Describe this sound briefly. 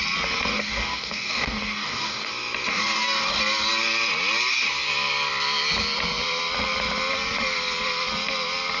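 Small two-stroke moped engine running hard at high revs, its pitch rising and falling as the throttle changes.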